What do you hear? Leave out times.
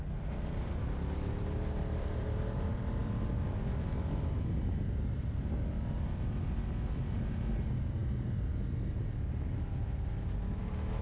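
Ducati Diavel's V-twin engine under way, its revs climbing several times as it accelerates out of bends, over a steady low rush of riding noise.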